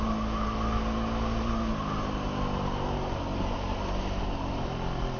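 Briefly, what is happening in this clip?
Sport motorcycle engine heard from the rider's seat, revving up through the gears and backing off several times, its pitch climbing and dropping.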